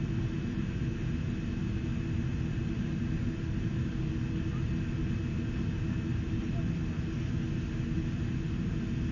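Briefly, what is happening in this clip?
Steady cabin rumble of a Boeing 787-9 on the ground with its GEnx-1B engines at idle, heard inside the cabin, with a steady low hum and a faint high whine.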